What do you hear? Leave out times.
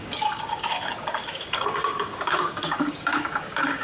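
Thick, milky shikanji made from rabri and strained curd pouring from a plastic blender jar into a glass over ice cubes.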